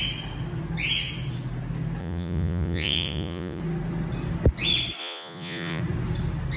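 Chicks peeping: loud, short falling peeps, about one a second, over a steady low hum. About two-thirds of the way through there is one sharp click, and the sound is briefly muffled.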